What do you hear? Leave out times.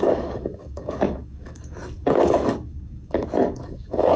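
Great Pyrenees puppy chewing and gnawing on a toy, in irregular crunching bites with short pauses between them.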